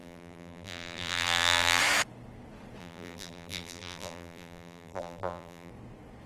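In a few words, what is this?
drill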